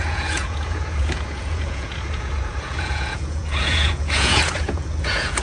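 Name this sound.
RC car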